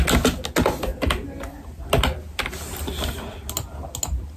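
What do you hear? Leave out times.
Typing on a keyboard with round, typewriter-style keycaps.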